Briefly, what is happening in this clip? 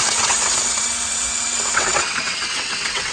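Cordless drill driving a paddle mixer in a plastic bucket, mixing lime plaster with water.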